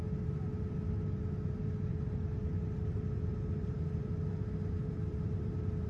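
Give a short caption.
Cabin noise of a Boeing 787-9 airliner in climb: a steady roar from its GEnx jet engines and the airflow.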